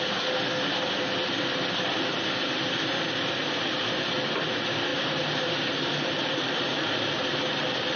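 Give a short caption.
Steady hiss and machine hum around a tilting sorghum cooker as it is tipped to pour the cooked grain.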